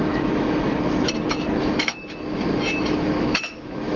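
Several sharp metallic clinks and knocks at the coupling between a diesel locomotive and an electric train, over a steady loud machinery hum.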